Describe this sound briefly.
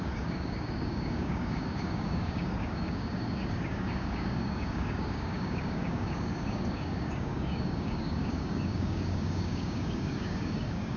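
Outdoor background of birds chirping, with a high thin trill that breaks into a steady string of short pulses, over a low steady hiss. A few sharp clicks stand out.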